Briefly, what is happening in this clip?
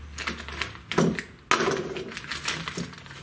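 Plastic packaging sleeve crinkling and rustling as it is cut open and peeled back from a linear guide rail.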